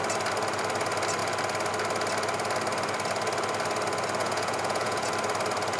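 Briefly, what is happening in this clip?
Cine film projector running: a fast, even mechanical clatter with a steady whine, unchanged through the whole stretch.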